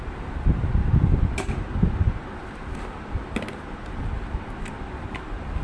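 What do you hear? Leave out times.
Plastic tiffin box and its lid handled and fitted into a zippered insulated lunch bag: dull knocks, a couple of sharp plastic clicks and some fabric rustling over a steady background noise.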